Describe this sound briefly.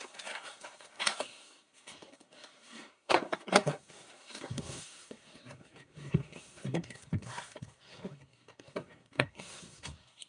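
Hands handling small plastic parts and their packaging against a wardrobe's panels: irregular taps, clicks and crinkles, stopping and starting with short pauses.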